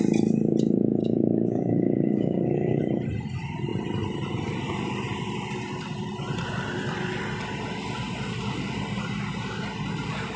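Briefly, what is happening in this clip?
Diesel engines of a Hitachi excavator and a concrete mixer truck running during a concrete pour.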